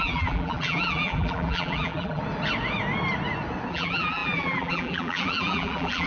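Red foxes squabbling: short, wavering, high-pitched cries with a sharp start, roughly one a second and coming faster in the second half.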